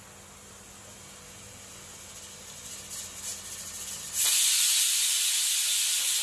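Pressure cooker whistle blowing off steam: a loud hiss about two seconds long, starting about four seconds in, which signals that the cooker has reached pressure. It follows a low steady hum and a softer hiss that builds up just before it.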